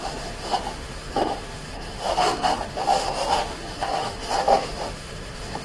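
Oil paint being applied to canvas: a painting tool making a series of short, irregular scratchy strokes and dabs, faint.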